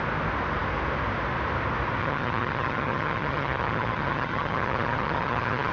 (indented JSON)
{
  "title": "velbert, langenberg, dr.hans karl glinz str, autotunnel - velbert, langenberg, dr.hans karl glinz str, autotunnel 03",
  "description": "mono richtmikrophon aufnahme in autotunnel, morgens\nsoundmap nrw: social ambiences/ listen to the people - in & outdoor nearfield recordings",
  "latitude": "51.35",
  "longitude": "7.12",
  "altitude": "130",
  "timezone": "GMT+1"
}